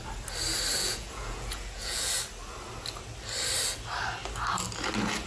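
A person eating spicy pani puri draws three sharp, hissing sucking breaths through the mouth, about a second and a half apart, then crunches and chews near the end.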